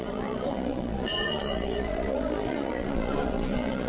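Many people talking indistinctly at once, a steady background chatter, with a brief metallic ring a little over a second in.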